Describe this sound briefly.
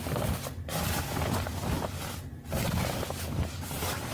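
Handling sounds inside a car.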